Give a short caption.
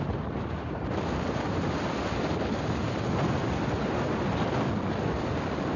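Wind rushing and buffeting the microphone from a car moving at highway speed, with road and tyre noise underneath.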